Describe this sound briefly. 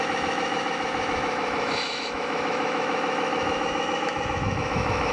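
Simulated diesel engine sound of a scale RC heavy vehicle, running steadily at a low, even speed.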